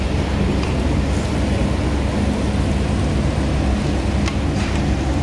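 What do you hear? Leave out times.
A steady low hum under a continuous hiss.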